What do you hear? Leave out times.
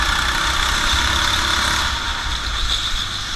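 Go-kart engine running hard through a lap.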